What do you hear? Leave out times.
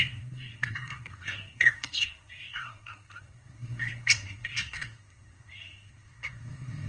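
A budgerigar and an Indian ringneck parakeet chirping and squawking at each other in short bursts.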